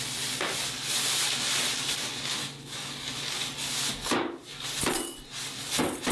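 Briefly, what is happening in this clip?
Dishes and cutlery clinking and clattering as someone works at a kitchen counter.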